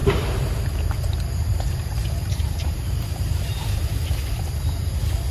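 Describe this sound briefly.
Macaque biting and chewing a ripe mango.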